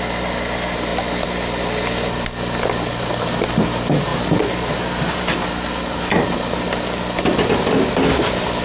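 Footsteps and handling knocks as a handheld camcorder is carried toward and onto a staircase: scattered dull thumps from about two seconds in, coming faster near the end, over a steady low hum.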